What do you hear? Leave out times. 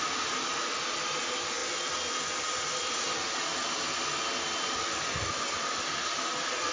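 Handheld hair dryer running steadily as it dries wet hair, a constant rush of air with a steady whine through it.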